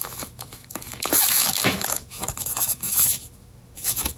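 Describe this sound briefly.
Thin clear plastic packaging sleeve and its paper label crinkling and crackling as they are handled and pulled at, in irregular bursts with a couple of short pauses.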